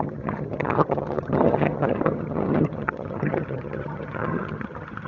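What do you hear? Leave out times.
Muffled water noise picked up by a camera held underwater while diving.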